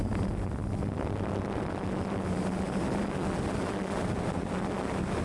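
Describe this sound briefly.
Blade 350 QX3 quadcopter's electric motors and propellers running with a steady buzzing hum, heard from the onboard camera, the pitch wavering as the motors change speed.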